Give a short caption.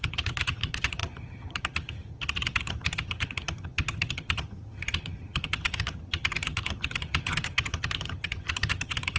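Fast continuous typing on a FancyAlice66c mechanical keyboard with factory-lubed WS Heavy Tactile switches, a POM plate with plate foam, and GMK Villanelle keycaps. Keystrokes run in a dense stream broken by a few short pauses.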